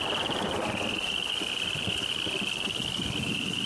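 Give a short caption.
Spring peepers calling in a chorus: their high-pitched peeps run together into one continuous trilling band.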